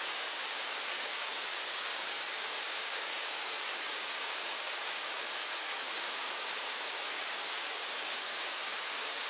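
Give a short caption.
Steady rushing water, a waterfall or fast stream: an even, unbroken hiss with no distinct events.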